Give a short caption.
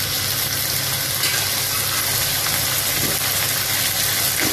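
Hot oil sizzling in a wok around a tempering of dried red chillies, curry leaves and garlic.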